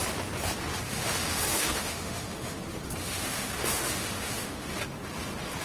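Tent fabric and mesh netting rustling and swishing as they are handled and pushed about by strong wind, with louder swishes near the start, about two seconds in and about four seconds in.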